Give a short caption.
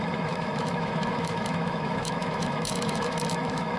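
Steady rattling and road rumble of a bicycle being ridden, picked up by the action camera filming the ride, with scattered clicks and knocks.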